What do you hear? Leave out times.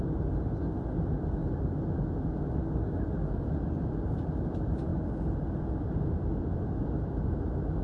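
Steady engine and rushing-air noise inside a jet airliner's passenger cabin in flight.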